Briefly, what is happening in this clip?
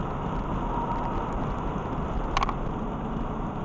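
Steady road and engine noise heard inside the cabin of a moving vehicle.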